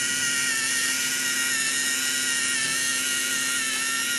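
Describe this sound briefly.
Lego Mindstorms NXT servo motors whining steadily as they drive the copier's mechanism.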